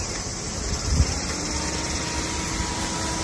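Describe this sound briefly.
Steady chirring of insects in the surrounding trees over low rumbling outdoor noise.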